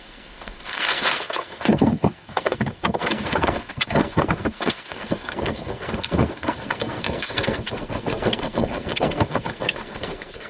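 Large plastic water-filter housing being handled and screwed onto its head by hand: a dense run of clicks, knocks and scraping of plastic on plastic that starts about half a second in and stops just before the end.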